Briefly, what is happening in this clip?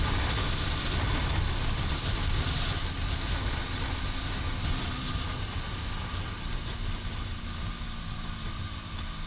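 Heavy wind rushing over the microphone of a motorcycle at speed.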